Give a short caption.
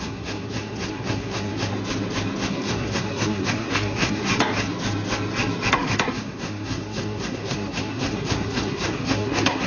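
Say-Mak self-contained air power hammer pounding a glowing 4140 steel bar, drawing it out: a rapid, steady run of blows over the machine's constant motor hum.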